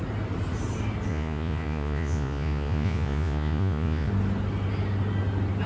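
A steady low hum over a rumbling background noise, cutting off suddenly near the end.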